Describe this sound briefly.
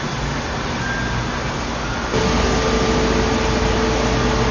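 Steady background hiss with no clear source.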